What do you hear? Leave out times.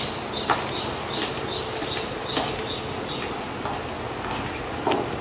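Heeled sandals stepping on concrete: a few sharp, irregular clicks.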